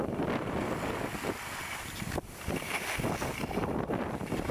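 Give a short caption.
Wind rushing over the microphone of a camera carried by a moving skier, gusting with brief lulls, mixed with the hiss of skis sliding over packed snow.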